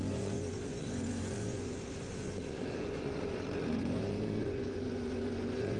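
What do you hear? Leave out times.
Linhai 300cc 2x4 ATV's single-cylinder four-stroke engine running under way.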